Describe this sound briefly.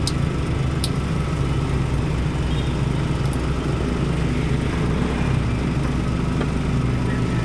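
Diesel engine of a Doosan DH55 mini excavator running steadily under load as the machine pushes down on its boom and bucket to raise its tracks onto a truck bed, with a few light knocks.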